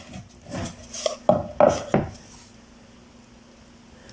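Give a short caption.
Wooden painting panels and canvas stretcher frames being handled and shifted: clusters of knocks and rubbing, wood on wood, broken by two quiet pauses.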